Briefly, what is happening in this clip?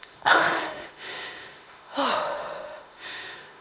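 A woman breathing hard with sighing breaths, catching her breath after a hard exercise set: about five heavy breaths.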